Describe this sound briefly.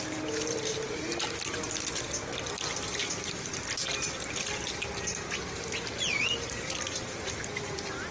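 Hands working in shallow muddy water, giving small irregular splashes and trickles.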